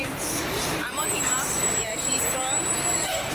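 Busy city street traffic with people talking over it, and a thin, steady high whine running through the second half.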